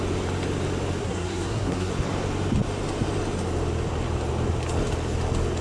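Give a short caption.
Car engine and tyre noise heard from inside the cabin while driving slowly: a steady low hum with a light ticking now and then.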